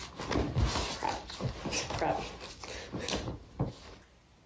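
Close rustling, knocks and clicks, as of things handled right by the microphone, with a few short muffled vocal sounds mixed in; it stops about four seconds in.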